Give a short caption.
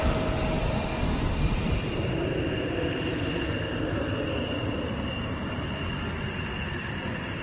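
F-16 fighter's single turbofan engine running.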